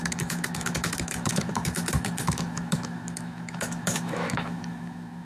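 Typing on a computer keyboard: a quick run of keystrokes that thins out to a few last presses and stops about four and a half seconds in.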